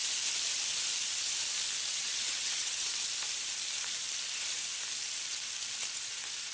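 A piece of katla fish, marinated in turmeric and salt, frying in hot oil in a well-heated kadai: a loud, steady sizzle that slowly fades, with a few small crackles.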